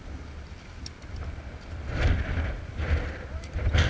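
Wind buffeting the microphone as a steady low rumble, with bursts of rustling and light clicks from rope and climbing hardware being handled, about two seconds in and again near the end.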